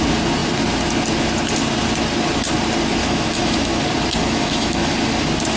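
Irregular small metal clicks and scrapes from a steel pick working at the retaining clips of a Winkhaus profile lock cylinder, over a steady low background hum.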